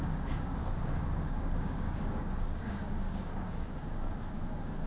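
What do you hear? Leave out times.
Inside a minibus.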